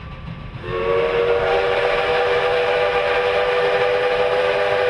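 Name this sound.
steam whistle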